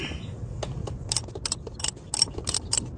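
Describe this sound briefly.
Ratchet wrench clicking as it is worked back and forth on an oil filter wrench adapter, unscrewing the oil filter housing cap.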